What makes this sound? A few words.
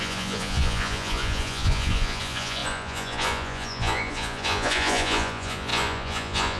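hoist chain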